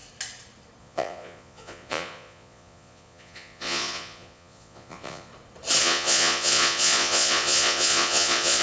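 Hand-operated manual food processor chopping pine nuts and roasted edamame. A few clicks and knocks come first as it is handled. About five and a half seconds in, a loud, even rattle of the blades and nuts starts at roughly three strokes a second.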